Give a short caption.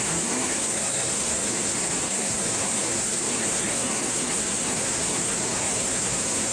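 Steady rush of running water, without a break or change.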